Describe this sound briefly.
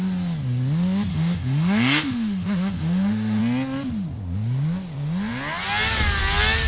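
A vehicle engine revving up and down over and over.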